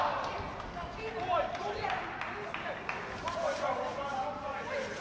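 Pitch-side sound of a football match: players shouting and calling to each other, with several sharp thuds of the ball being kicked.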